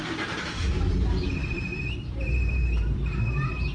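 Wind rumbling on the microphone, starting suddenly, with a high steady whistled note heard three times, each ending in a short upward step.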